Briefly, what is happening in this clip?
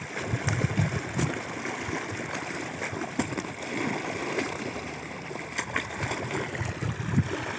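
Irrigation water running and sloshing in a shallow earthen channel as a long-handled spade works through wet mud, with irregular low splashes and a few sharp knocks.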